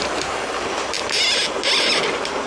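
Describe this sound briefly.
Dry, unoiled tripod pan head squeaking and creaking as it turns to follow a model train.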